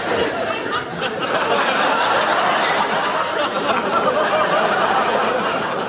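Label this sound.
audience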